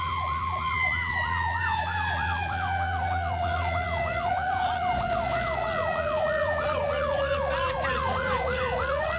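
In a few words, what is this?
siren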